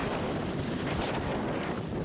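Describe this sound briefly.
Strong wind buffeting the microphone in a steady rumble, with waves breaking on a pebble beach underneath.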